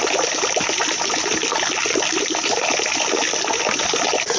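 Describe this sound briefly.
Steady running water, trickling and splashing without a break, with a thin high steady whine above it.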